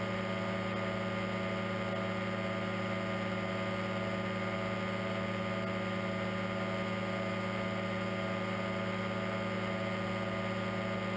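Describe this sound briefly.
Aerochute powered parachute microlight's engine and propeller running steadily in cruising flight, a loud constant drone.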